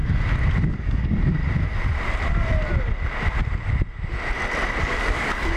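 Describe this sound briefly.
Electric rental scooters riding in a crowd, with a steady high motor whine running through.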